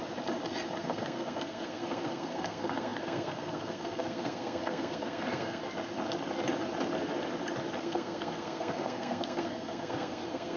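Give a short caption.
Sayur asem broth with water spinach at a steady rolling boil in a pot, bubbling continuously as the vegetables cook until tender.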